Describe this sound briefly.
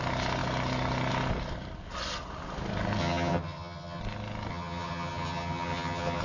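Scania R580's V8 diesel engine running under load as the truck drives at road speed, heard from inside the cab over road noise.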